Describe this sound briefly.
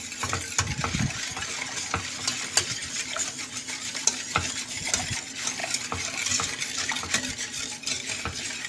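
Wire whisk beating a cold milk, sugar, flour and starch mixture in a stainless steel pot: a steady swishing with frequent light clicks of the wires against the pot. The batter is whisked smooth before the heat goes on so the pudding won't go lumpy.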